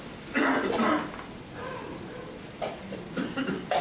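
A person coughs about half a second in. Just before the end there is a single sharp click as a move is played at the wooden chessboard and clock.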